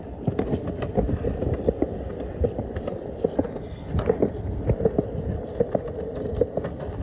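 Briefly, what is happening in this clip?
Skateboard wheels rolling over a concrete sidewalk in a steady rumble, with frequent irregular clicks and knocks from the boards crossing the pavement.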